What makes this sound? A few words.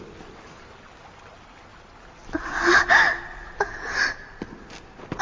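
gasp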